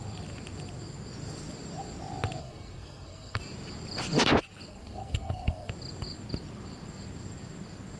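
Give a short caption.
Insects (crickets or cicadas) shrilling steadily in the field.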